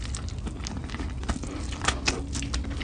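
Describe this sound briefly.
Close-miked eating of chicken: crunching bites and chewing.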